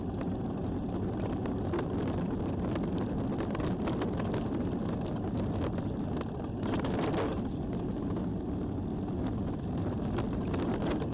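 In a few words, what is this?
wind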